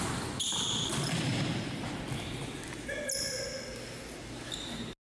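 Live basketball game sound in a gymnasium: a ball dribbled on a hardwood court, short sneaker squeaks and background voices of players and spectators. It cuts off abruptly about four and a half seconds in.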